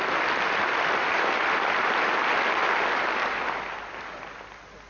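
Large audience applauding, holding steady and then fading away over the last couple of seconds.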